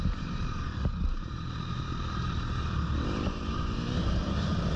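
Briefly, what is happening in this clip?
Husqvarna FC250 four-stroke single-cylinder motocross engine revving up and down under riding, heard close up from the bike, its pitch rising and falling repeatedly.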